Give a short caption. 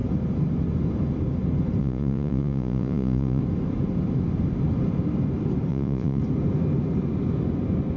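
Airbus A319-100 jet engines at takeoff power, heard from inside the cabin near the rear, a loud steady noise as the airliner rolls down the runway and lifts off.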